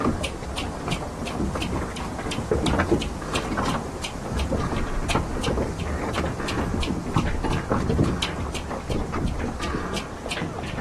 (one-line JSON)
{"title": "Lithuania, Paluse, on yacht's wharf", "date": "2012-09-09 16:20:00", "description": "squeaking pontoons and whipping ropes on a yacht", "latitude": "55.33", "longitude": "26.10", "altitude": "138", "timezone": "Europe/Vilnius"}